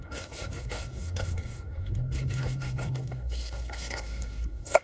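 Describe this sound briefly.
Knife cutting vegetables on a cutting board: rasping, scraping strokes.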